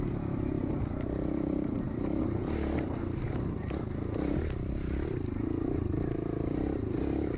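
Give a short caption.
Dirt bike engine running as it is ridden over a rough grassy trail, its pitch rising and falling with the throttle, with some clatter from the bike over the bumps.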